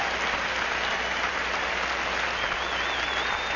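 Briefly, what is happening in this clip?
Stadium crowd applauding steadily.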